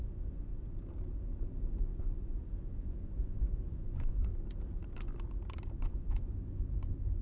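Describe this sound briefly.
Car engine and road rumble heard from inside the cabin while driving.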